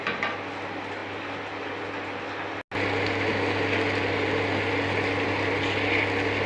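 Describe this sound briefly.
Maggi noodles sizzling in a frying pan of tomato-and-egg masala on an induction cooktop, over a steady low hum, with a wooden spatula stirring and lightly knocking against the pan.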